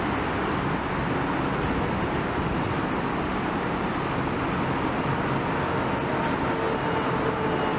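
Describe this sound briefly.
Metro-North M8 electric train standing at the platform, its onboard equipment running with a steady, even noise.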